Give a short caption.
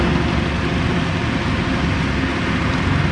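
John Deere 4066R compact tractor's three-cylinder diesel running steadily while its rear mower cuts grass on a slope.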